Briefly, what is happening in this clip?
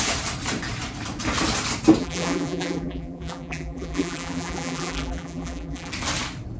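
Food containers and plastic bags being shifted around in an open refrigerator: rustling and light clatter.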